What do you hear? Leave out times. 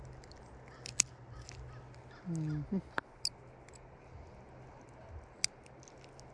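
Scattered sharp clicks and ticks of metal locking forceps and hands handling a hooked rainbow trout while the hook is worked out, over a steady low hum.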